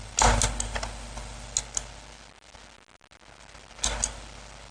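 Computer mouse clicking faintly: a quick run of clicks in the first second, a pair near two seconds and another pair about four seconds in, with near silence between.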